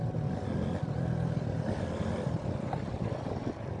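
Motorcycle engine running steadily while riding along a gravel dirt track, with wind and tyre noise.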